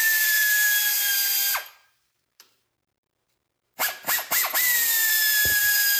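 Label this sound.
air ratchet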